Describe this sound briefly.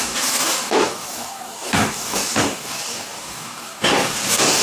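Small wooden rocking chair knocking and clattering on the floor as a toddler pushes and rocks it: irregular clusters of knocks.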